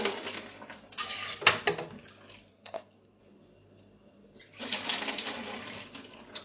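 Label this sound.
liquid stirring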